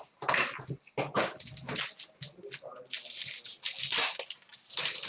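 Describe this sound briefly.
A cardboard hockey card box being opened and its packs handled and torn open: a long string of short crinkling, rustling and tearing noises of wrappers and cardboard, with small knocks on the glass counter.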